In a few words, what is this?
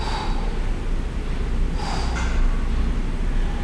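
barbell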